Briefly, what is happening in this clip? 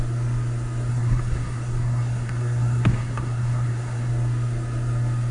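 Steady low hum of the workshop.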